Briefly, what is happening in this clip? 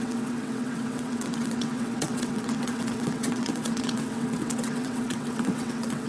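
Steady, irregular typing on a keyboard: a continuous patter of light key clicks, with an occasional louder keystroke. A steady low hum runs underneath.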